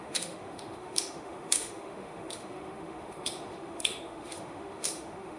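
Mouth sounds of someone eating a soft peeled banana: wet smacks and clicks of lips and tongue as she bites and chews, about seven short sharp clicks over a steady background hiss.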